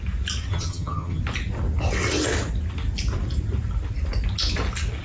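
Close-miked eating sounds of people eating fried rice and soup: soft chewing and wet mouth noises with a few light clicks of spoons and chopsticks, and one brief louder rush of noise about two seconds in, over a steady low hum.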